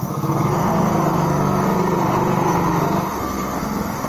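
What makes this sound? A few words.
motorcycle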